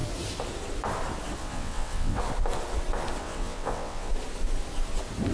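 Chalk writing on a blackboard: faint scraping with a few sharp taps of the chalk against the board as words are written out.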